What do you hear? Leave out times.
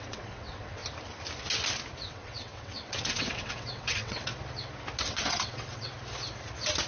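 A blade chopping bamboo, with repeated sharp strikes.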